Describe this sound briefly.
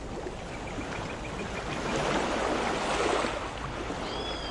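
Background ambience.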